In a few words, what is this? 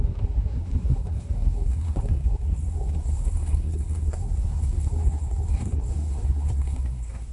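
vehicle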